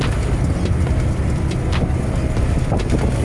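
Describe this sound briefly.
Bus travelling at speed: a steady low engine and road rumble with wind noise on the microphone and a few light rattles.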